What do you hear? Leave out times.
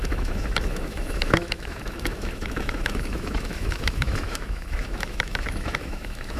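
Mountain bike descending a rooty dirt trail at speed: tyres rolling and skittering over roots and dirt, with the bike's chain and frame rattling in many sharp clicks over a steady low rumble.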